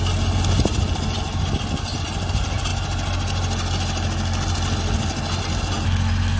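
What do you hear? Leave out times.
Bobcat CT20-series compact diesel tractor running steadily at working speed, driving a rear rotary cutter (brush hog) through tall grass.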